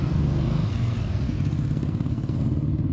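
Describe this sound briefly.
Motorcycles, several of them classic bikes, riding past one after another, each engine note rising and falling as it goes by, over a steady low engine hum.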